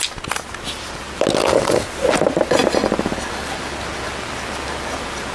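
A plastic toy horse figure is handled and set down on a wooden floor: a couple of sharp clicks, then about a second and a half of clattering taps and scrapes. After that only faint room tone remains.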